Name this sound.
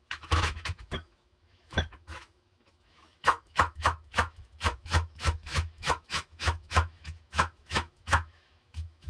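knife chopping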